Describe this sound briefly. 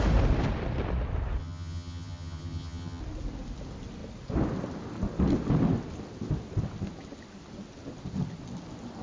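Thunderstorm.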